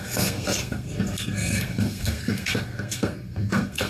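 Close-up eating sounds: wet chewing and mouth clicks at irregular moments, two or three a second, with light contact of fingers on stainless steel plates.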